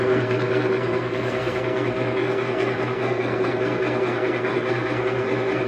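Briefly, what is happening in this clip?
Butterfly electric sewing machine running steadily, stitching fabric.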